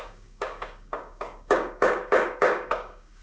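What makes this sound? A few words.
mallet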